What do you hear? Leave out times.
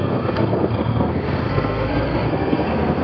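Motorcycle engine running under acceleration, heard from the bike itself, its note rising as it speeds up over a steady low rumble.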